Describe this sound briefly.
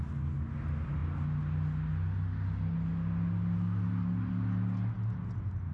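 A low engine drone whose pitch steps up and down.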